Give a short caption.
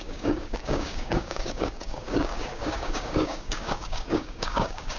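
Shaved ice being chewed in a full mouth.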